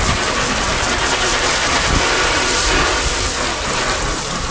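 Pressure washer spraying a jet of water onto a car's body: a steady hiss with a low rumble under it, thinning out near the end.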